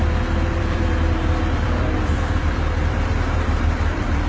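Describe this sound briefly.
Heavy-equipment diesel engine running steadily at constant speed, a deep, unchanging rumble.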